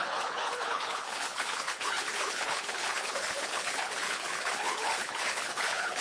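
Live audience applauding a joke, the clapping breaking out all at once and going on steadily, with some laughter at the start.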